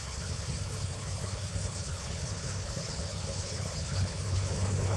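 Insects chirping steadily in a high band, with a few brief higher chirps around the middle, over a low steady rumble.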